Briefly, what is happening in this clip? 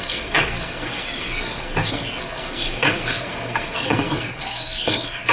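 Wooden spatula stirring a thick stew in a stainless steel wok.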